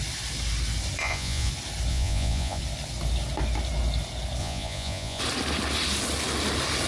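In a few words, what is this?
sizzling wok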